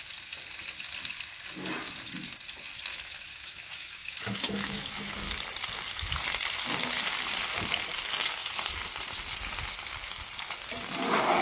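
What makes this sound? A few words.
frying food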